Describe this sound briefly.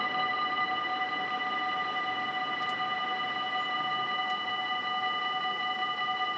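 Dutch level-crossing warning bell ringing steadily in several clear, unchanging tones, the signal that a train is approaching while the red lights flash and the barriers are down.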